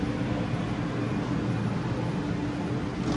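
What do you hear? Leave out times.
Steady hum of a Calgary CTrain light-rail car standing at the platform, with a constant low tone over the noise.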